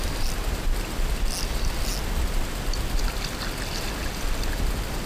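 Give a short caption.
Small waves lapping and trickling against a plastic kayak hull, with scattered light splashes and ticks over a low rumble.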